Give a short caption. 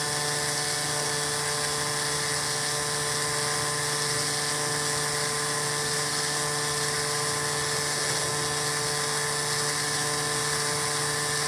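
A steady mechanical hum with a high whine over it, like a small electric motor running, unchanged throughout.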